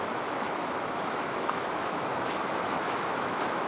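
Steady rush of a river's whitewater rapids flowing past close by.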